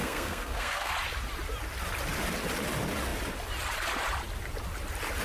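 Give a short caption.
Ocean surf: waves washing in and drawing back.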